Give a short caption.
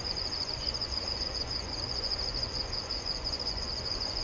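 Insects trilling at one steady high pitch, over a low, even rumble.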